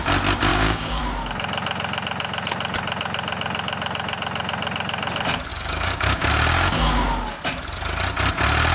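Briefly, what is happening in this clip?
Tractor engine idling and revving up and down again and again, with short dips in between.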